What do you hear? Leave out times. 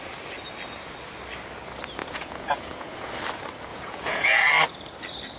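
Geese honking.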